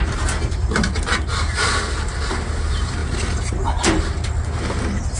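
Light rustling, scraping and soft knocks of a car's wiring harness being fed and handled through a door jamb, over a low steady rumble.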